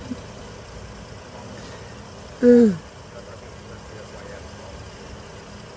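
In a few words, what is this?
car engine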